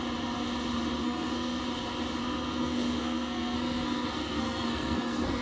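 Tractor-driven JF forage harvester and its New Holland tractor running steadily while chopping standing corn for silage: a loud, even machine drone with a steady hum. Near the end a higher whine drops in pitch.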